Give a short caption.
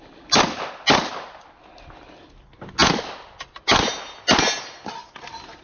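Firearm shots fired one after another at a steady working pace through a 3-gun stage, about seventeen in all, several in quick pairs, with steel targets ringing after some hits.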